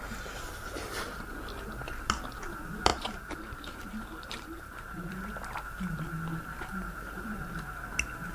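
Two people chewing and slurping spicy instant noodles, with a few sharp clicks now and then. A faint steady high tone runs underneath.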